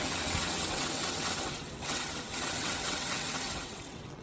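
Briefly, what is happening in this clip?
Cordless electric ratchet running, backing out the bolts and nylon locking nuts that hold a golf cart's rear roof strut.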